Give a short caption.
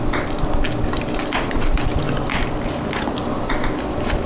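Crisp food crunching, with many scattered short clicks and knocks, over a faint steady hum.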